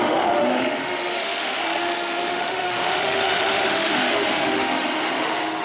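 Engines of a pack of dirt-track Super Trucks running at racing speed, several engine notes overlapping and shifting in pitch as the trucks pass.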